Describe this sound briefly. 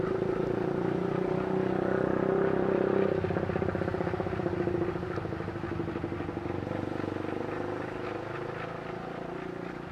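CC 201 (GE U18C) diesel-electric locomotive's engine running as it moves a short train of old two-axle wagons at walking pace, with the wagons rolling on the rails.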